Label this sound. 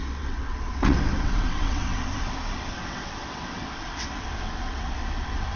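car door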